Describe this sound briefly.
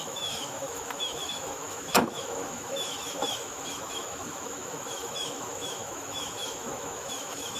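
Scrap lumber pieces knocking as they are picked up and tossed into a plastic bin: several sharp wooden knocks at irregular intervals. Under them runs a steady high insect drone with repeated chirps.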